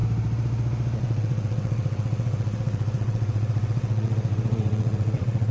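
Honda RS150R's single-cylinder four-stroke engine idling steadily through an SCK Racing 32 mm aftermarket exhaust. The note is an even, rapid pulse with no revving.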